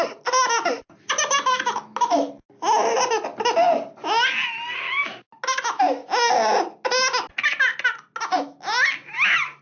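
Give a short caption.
A baby laughing in a long run of short, high-pitched bursts of giggles, broken by brief pauses.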